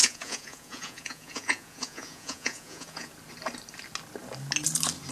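A person chewing a mouthful of chilli cheeseburger, with irregular crunchy, wet clicks. There is a brief low hum near the end.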